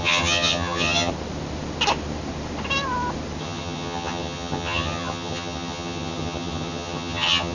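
A domestic cat meowing at wild birds: a quick run of short meows in the first second or so, then single short calls every couple of seconds.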